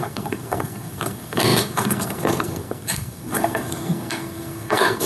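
Plastic TBUS DIN-rail bus connectors being handled and snapped onto a DIN rail: a run of small plastic clicks and taps, the loudest about a second in and again near the end.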